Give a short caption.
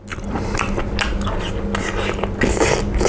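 A person chewing and biting smoked pork close to the microphone.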